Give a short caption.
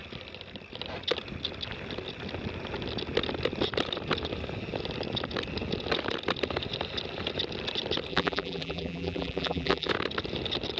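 Mountain bike riding along a rough dirt singletrack: a steady rush of tyre and riding noise with frequent sharp rattles and knocks from the bike jolting over bumps.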